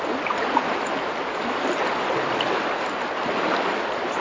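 River current flowing past in a steady, even rush of water, with a few faint ticks.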